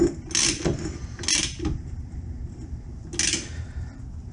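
Hand socket ratchet clicking in three short runs as it is worked back and forth to tighten the mainshaft sprocket nut on a Harley four-speed transmission.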